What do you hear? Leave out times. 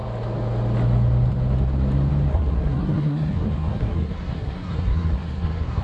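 A 4x4's engine pulls along a rough dirt track over the rumble of its tyres.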